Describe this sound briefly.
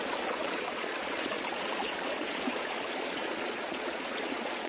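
Steady rush of flowing water.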